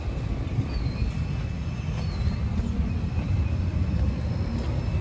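Wind buffeting the microphone as a steady, gusty low rumble during an outdoor walk. A bird chirps faintly twice, about one and two and a half seconds in.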